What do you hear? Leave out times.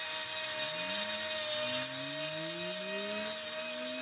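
Bosch plunge router, switched on at the outset, running steadily with a constant high whine as it routes a shallow recess into the back of an MDF panel around a cut-out opening.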